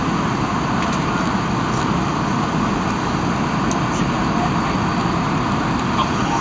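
Steady cabin noise inside a Boeing 737-700 on approach: the even rush of airflow over the fuselage mixed with the drone of its CFM56 turbofan engines.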